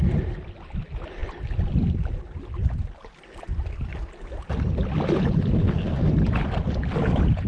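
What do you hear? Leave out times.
Wind gusting against the microphone over choppy lake water at the shore, in uneven low rumbling gusts.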